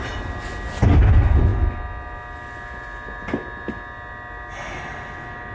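Inside a subway car standing with its doors shut: a steady electrical hum made of several fixed tones from the train's equipment. A single heavy thunk about a second in, then two faint clicks.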